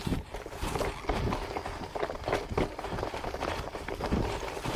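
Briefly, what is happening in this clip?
Electric mountain bike rolling over rough ground.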